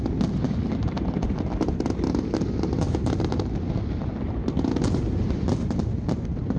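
Fireworks display: a rapid, irregular run of sharp bangs and crackles over a continuous low rumble of shell bursts.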